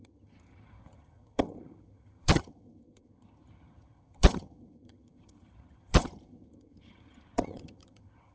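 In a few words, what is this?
rifle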